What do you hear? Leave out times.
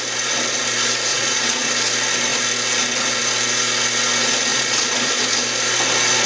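Large shop drum sander running, its spinning sandpaper drum grinding down a carved mandolin top as the top is fed under it: a steady noisy sanding sound broken by several short gaps.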